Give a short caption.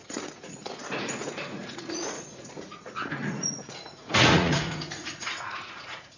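Metal chains clinking and clanking in irregular strikes.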